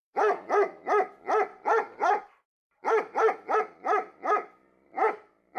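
A dog barking in quick runs: six sharp barks, a short pause, five more, then two single barks near the end.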